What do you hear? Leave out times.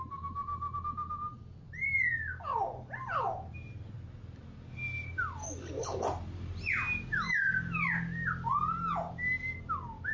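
Common hill myna whistling and chattering: a varied string of rising and falling whistles, chirps and squawks.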